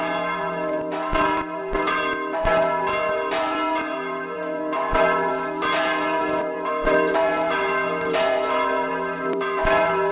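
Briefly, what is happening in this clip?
Several motor-swung church bells pealing together.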